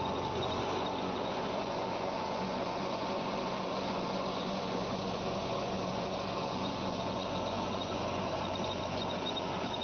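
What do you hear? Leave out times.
New Holland 3630 tractor's three-cylinder diesel engine running steadily under load, driving a rear-mounted rotary tiller whose blades churn through dry soil.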